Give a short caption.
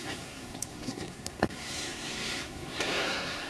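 Soft rubbing and brushing on a painted canvas, with a few light clicks and taps as the canvas and brush are handled.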